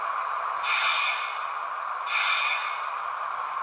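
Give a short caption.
Model train running on the layout.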